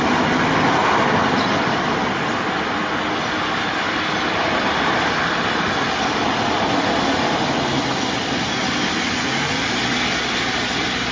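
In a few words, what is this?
vehicle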